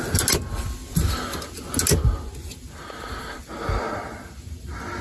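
Circuit-breaker switches on the front of two LiFePower4 server-rack lithium batteries being flipped on: two sharp snaps, about a second and a half apart.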